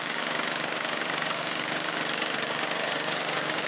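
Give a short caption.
Engines idling steadily at a garden tractor pull: the lawn tractor sits hitched to the pulling sled, not yet under load.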